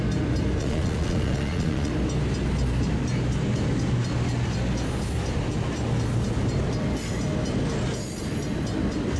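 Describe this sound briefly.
Union Pacific double-stack intermodal train's well cars rolling past at a grade crossing.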